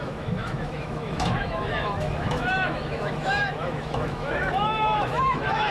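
Players and spectators shouting across a rugby field, a string of short raised calls from about one and a half seconds in, over a steady low hum.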